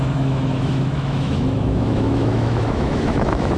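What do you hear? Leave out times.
Bass boat's outboard motor running at speed, with heavy wind buffeting the microphone and water rushing along the hull.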